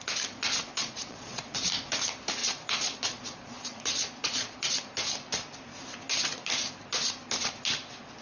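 Deck of cards shuffled by hand: a continuous run of quick, crisp card clicks, several a second.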